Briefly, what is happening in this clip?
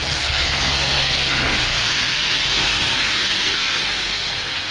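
Steady rain falling.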